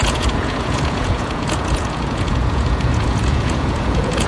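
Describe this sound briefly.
Bicycle rolling over cobblestones: a steady low rumble of the tyres on the stones.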